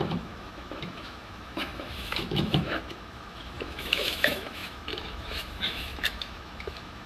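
Scattered light clicks and rustling as a string of patio lights with plastic bulbs on black cord is handled and pulled from a cardboard box.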